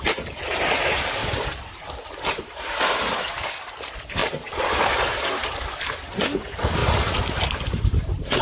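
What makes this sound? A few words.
water splashing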